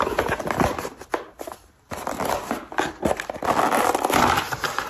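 A small cardboard phone-case box being opened by hand: cardboard scraping and tapping as the lid comes off, with paper packaging rustling, a louder rustle about four seconds in.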